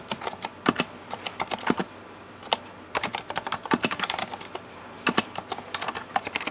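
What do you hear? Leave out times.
Steady typing on a Leopold FC980M mechanical keyboard with Cherry MX Silent Red switches, whose dampened switches give muted keystrokes.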